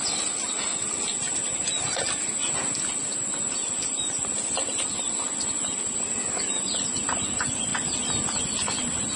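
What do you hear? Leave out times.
Puppies nursing from their mother dog: faint sucking and smacking with a few sharper clicks scattered through, over a steady faint high-pitched tone.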